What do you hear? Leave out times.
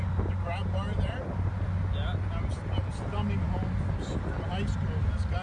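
Pontiac GTO's V8 engine running steadily as the car drives along, heard from inside the cabin.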